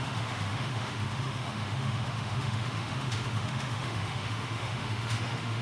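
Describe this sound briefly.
Home-built magnet reciprocating engine, its rocker arms and wheels driven by small 12 V electric motors, running steadily with a constant low mechanical hum.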